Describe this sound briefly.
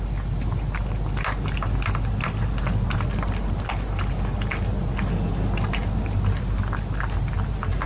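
A cat chewing canned cat food from a bowl: quiet, irregular wet clicks and smacks.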